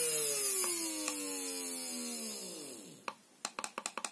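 Small 12 V brushed DC motor winding down as its PWM speed controller's output drops from about 40% towards zero: its whine falls steadily in pitch and dies out about three seconds in. A quick run of light clicks from the controller's push buttons follows.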